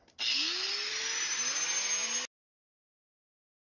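Four-inch angle grinder with a thin metal-cutting disc switched on with a click, the motor spinning up with a rising whine and running loudly for about two seconds before it stops suddenly.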